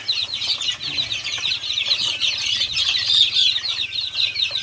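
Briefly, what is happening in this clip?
A brood of young chicks peeping without pause, many high chirps overlapping.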